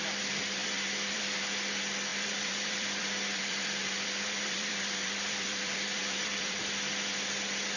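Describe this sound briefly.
Canister vacuum cleaner running steadily: a constant motor hum under an even hiss.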